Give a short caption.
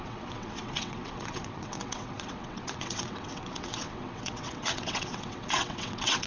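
Foil wrapper of a hockey card pack being torn open and crinkled by hand.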